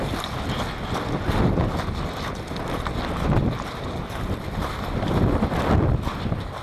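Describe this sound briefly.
Wind buffeting a bike-mounted camera's microphone while a mountain bike rides over beach shingle, with the tyres rustling and crunching over the pebbles.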